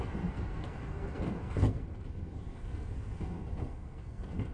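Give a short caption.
JR 209 series electric train running along the line, heard from inside the front of the car.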